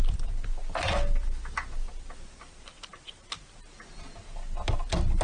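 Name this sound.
cordless drill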